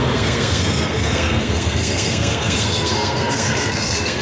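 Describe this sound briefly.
Double-stack container well cars of a freight train rolling past.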